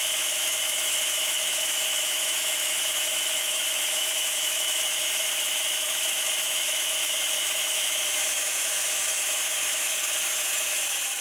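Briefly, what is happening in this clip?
Belt grinder converted from a 350 W bench grinder running with its abrasive belt, a steady hum and whir.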